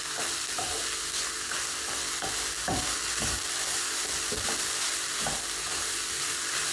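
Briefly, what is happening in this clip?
Shredded cabbage and carrot sizzling steadily in a black non-stick kadai while a wooden spatula stirs and tosses them, scraping through the vegetables with a few scattered knocks against the pan.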